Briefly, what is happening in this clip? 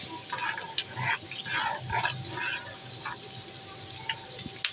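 Onions and freshly added curry leaves sizzling and crackling in hot oil in a cast-iron pan while a steel spoon stirs and scrapes through them.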